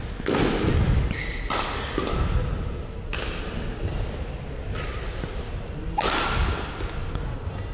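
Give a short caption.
Badminton rackets striking the shuttlecock in a rally.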